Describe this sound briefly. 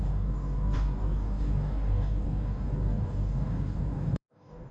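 Metro train running with a steady low rumble and a faint hum.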